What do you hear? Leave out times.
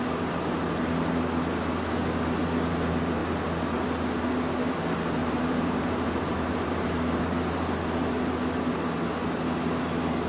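Inside a Hiroshima Electric Railway 800 series tram: a steady mechanical hum from the car's electrical equipment and fans.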